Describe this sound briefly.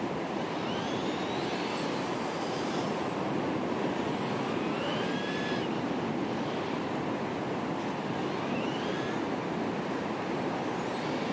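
Steady wash of breaking surf, over which the brushless motor of a Traxxas E-Maxx RC monster truck on 6S whines up in short rising bursts, a dozen or so times, as the truck accelerates across the sand.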